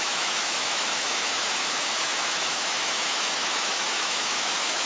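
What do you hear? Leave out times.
Waterfall rushing down stepped rock ledges.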